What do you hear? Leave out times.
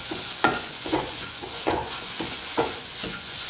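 Shallots, tomato pieces and ground spices sizzling in hot oil in a pan, a steady hiss, while a spoon stirs and knocks and scrapes against the pan many times.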